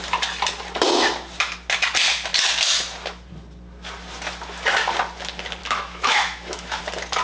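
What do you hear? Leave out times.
AR-15 rifle being handled in dry-fire drills: repeated metallic clacks and rattles of the action and magazine, mixed with handling and gear noise.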